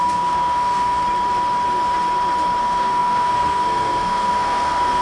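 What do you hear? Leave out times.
Steady 977 Hz sine tone, one unbroken pitch, over an even hiss of noise.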